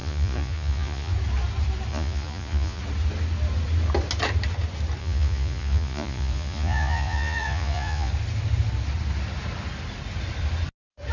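A rooster crows once, a call of about two seconds beginning about seven seconds in, over a steady low rumble. A single sharp knock comes about four seconds in.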